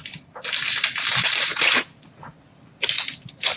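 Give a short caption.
Trading cards and their packaging being handled by hand: a few short flicks of card stock.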